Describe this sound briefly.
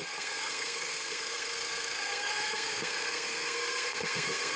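Go-kart engine heard from on board, its pitch repeatedly climbing as it revs up along the straights and dropping back when it lifts off into the corners. Occasional sharp knocks.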